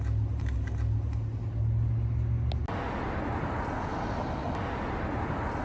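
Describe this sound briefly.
A low, steady hum of a car idling.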